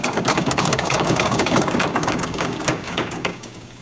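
Audience applauding: a dense run of claps that thins out and fades near the end.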